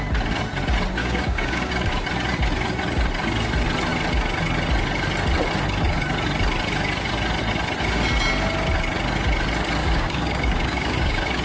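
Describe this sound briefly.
An engine running steadily, with a knocking rattle.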